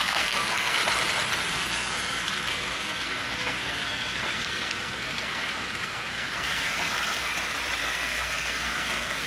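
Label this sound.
model train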